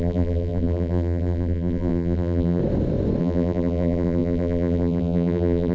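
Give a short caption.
Sport motorcycle's engine droning steadily at highway cruising speed under heavy wind rush on the mounted camera's microphone.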